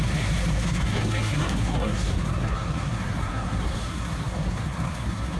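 A 1996 Chevy Impala SS's 5.7-litre (350) LT1 V8 idling steadily, heard at the tailpipe through the stock exhaust and quiet. It gets a little softer after about two seconds.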